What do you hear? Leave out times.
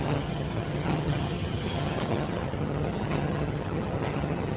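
R142 subway car running between stations, heard from inside the car: a steady rumble of wheels on rail.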